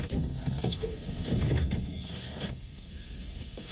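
Volkswagen T3 front seat being shoved back on its rails by hand: a sharp click near the start, then a few light knocks and scrapes of the seat frame and runners.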